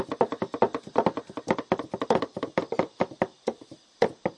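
Kitchen knife rapidly chopping spice ingredients on a chopping board, about six quick strokes a second, with a brief pause about four seconds in.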